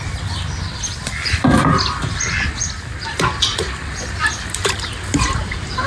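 Pieces of raw heart dropped into an enamel basin of water: two loud plops about one and a half seconds in, then smaller splashes and drips.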